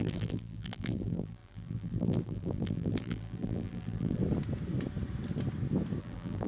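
Metal poles of a folding camp chair frame clicking and rattling as they are unfolded and snapped together, with a scatter of sharp clicks. Under them runs a loud, uneven low rumble.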